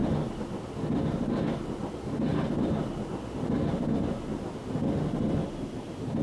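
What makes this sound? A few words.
rumble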